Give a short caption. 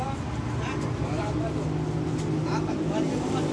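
An engine running steadily with a low rumble that shifts in pitch now and then, with people talking over it.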